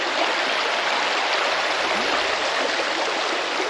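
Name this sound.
stream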